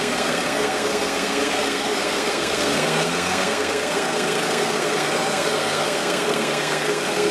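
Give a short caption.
Husqvarna 150BT leaf blower's two-stroke engine, freshly rebuilt with a new piston and cylinder, running at idle while its generic aftermarket carburettor is adjusted with a screwdriver.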